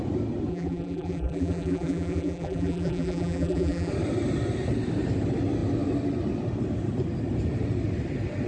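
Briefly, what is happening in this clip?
Italo high-speed electric trainset running past at close range.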